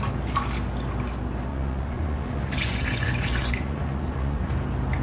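Milk pouring from a plastic jug into a measuring cup and from the cup into a mixing bowl of cornbread batter, a splashy pour of about a second a little before the middle. A low steady hum runs underneath.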